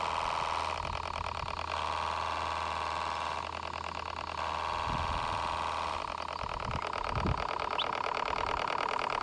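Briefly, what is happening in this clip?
Model Q series V-twin steam engine running under steam, a fast, even chatter of exhaust beats with steam hiss.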